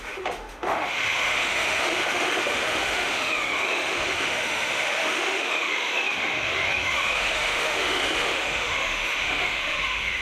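Parkside 1800 W twin-paddle mortar mixer running in a bucket of wet concrete mix, a loud, steady motor-and-gear whine with the slop of paddles in the mix. It starts about half a second in, its pitch dips and recovers twice, and it cuts off near the end.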